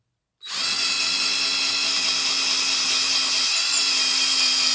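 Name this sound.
power drill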